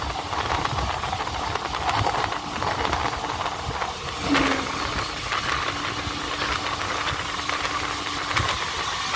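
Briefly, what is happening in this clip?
Passenger train running at speed, heard from inside the coach at an open barred window: rumble and rushing air, with the wheels clattering over rail joints.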